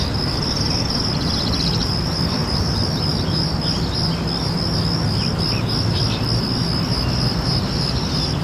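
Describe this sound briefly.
Steady, high-pitched, rapidly pulsing chirring like crickets.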